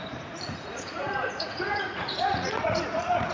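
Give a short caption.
Live game sound of an indoor basketball game: a ball bouncing on a hardwood court with repeated sharp thuds, under players' scattered shouts and chatter, echoing in a large gym hall.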